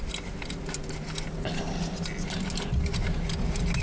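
Film-advance crank of a Rolleiflex twin-lens reflex being wound, giving a run of faint, irregular clicks as the roll film is wound on to the first frame.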